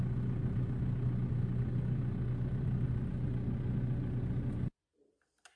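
Vehicle engine idling with a steady low hum, heard from inside the cab. It cuts off abruptly about five seconds in, leaving near silence and a few faint clicks.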